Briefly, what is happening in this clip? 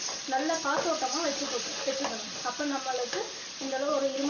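A metal spatula stirring and scraping onions, curry leaves and chillies frying in oil in a metal kadai, in repeated strokes over a steady sizzle.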